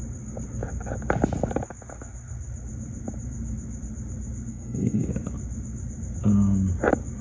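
A steady, high-pitched pulsing trill runs throughout, like an insect's. Scattered light taps and rustles of handling sit over it, clustered about a second in and again near the end.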